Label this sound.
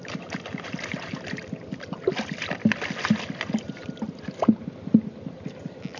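water splashing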